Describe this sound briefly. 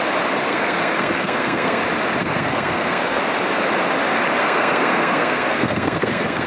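Ocean surf breaking and washing up a sandy beach.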